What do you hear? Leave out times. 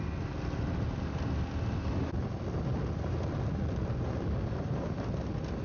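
Motorcycle engine running steadily under way, its pitch drifting a little.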